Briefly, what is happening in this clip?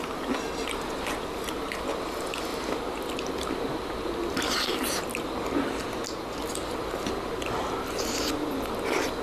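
Close-up chewing and mouth sounds of people eating dhido and chicken curry by hand, with scattered short clicks and smacks and occasional clinks of plates and bowls.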